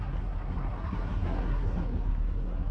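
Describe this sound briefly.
Wind rumbling on the microphone with outdoor street noise.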